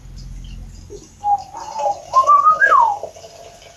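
Dark ale being poured from a can into a glass: faint at first, then from about a second and a half in a pitched glugging that rises and falls in pitch as air gulps back into the can.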